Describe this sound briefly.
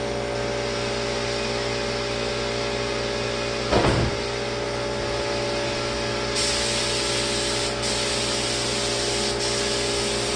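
Lacquer spray gun hissing over the steady hum of the sprayer's motor.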